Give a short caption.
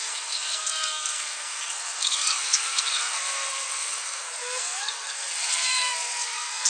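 Outdoor chorus of animal calls: many overlapping whistling calls that rise and fall, over a steady high insect-like hiss.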